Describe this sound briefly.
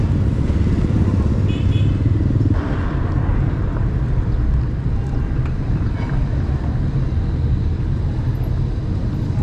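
Wind rumbling on the microphone of a moving bicycle, over city road traffic with motorcycle and car engines passing.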